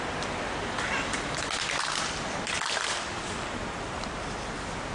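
A group of people clapping their hands twice, each clap a slightly ragged cluster of many hands, the two rounds about a second apart. These are the two ritual claps of Shinto shrine worship, between the bows.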